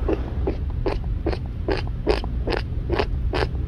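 A run of faint, evenly spaced crunches, about two to three a second, building to their loudest midway and then easing off.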